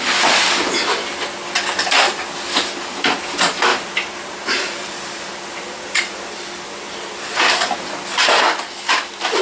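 Someone rummaging among storage boxes: scattered knocks, clicks and short rustles, with a louder clatter near the end, over a faint steady hum.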